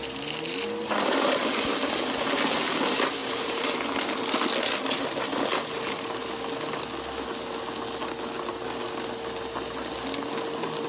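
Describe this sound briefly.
Bissell upright vacuum cleaner with a turbo brushroll running, a steady whine from its motor.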